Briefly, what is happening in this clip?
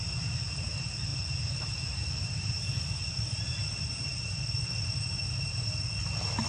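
Steady, unbroken high-pitched insect trilling, crickets or similar, over a low background rumble.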